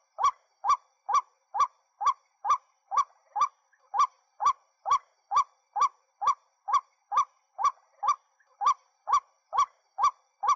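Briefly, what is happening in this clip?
White-breasted waterhen calling.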